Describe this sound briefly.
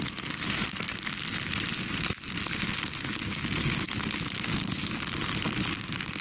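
Small, freshly lit campfire of dry twigs and kindling crackling, with many sharp snaps.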